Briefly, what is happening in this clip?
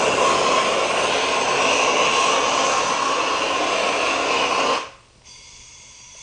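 Small MAP gas hand torch burning with a steady rushing hiss as its flame is swept over freshly poured epoxy resin to pop air bubbles.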